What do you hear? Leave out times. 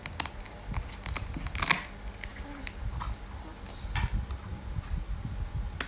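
Plastic toy knife clicking and scraping against a velcro-joined toy apple and a plastic cutting board in scattered small taps.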